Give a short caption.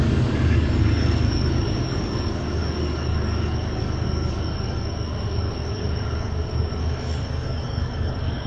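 MBTA HSP-46 diesel locomotive and its bilevel coaches pulling away: a heavy low engine hum that fades steadily as the train recedes.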